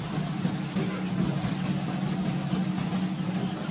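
A short, high-pitched chirp repeating about four times a second, stopping about three seconds in, over a steady low hum.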